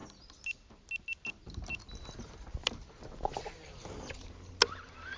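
Baitcasting reel being cranked to retrieve a lure, with scattered clicks and knocks from the rod and tackle being handled and one sharp click near the end.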